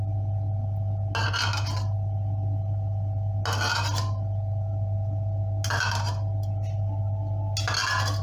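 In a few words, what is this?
spoon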